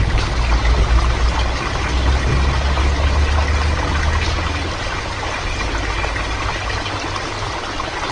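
Small stream running and trickling steadily, with a low rumble under it that is strongest in the first half.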